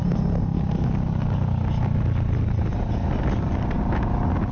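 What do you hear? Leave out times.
Motorcycle engine under way.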